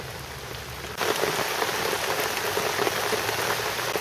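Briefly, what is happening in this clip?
Steady rain pattering on plastic rain barrels, with many small drops ticking.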